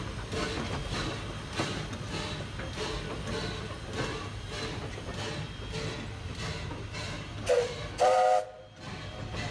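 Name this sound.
steam locomotive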